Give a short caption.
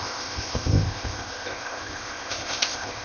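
Lachha paratha frying in ghee in a non-stick pan, a steady sizzle.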